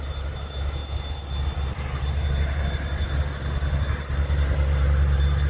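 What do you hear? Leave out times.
Narrow-gauge Lok 33 leaving Hettstedt, heard approaching before it comes into view: a low rumble that grows steadily louder.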